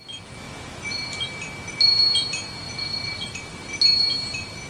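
Small chimes ringing: two high tones held, with scattered short high pings at different pitches and two louder strikes about two and four seconds in, over a faint low rumble.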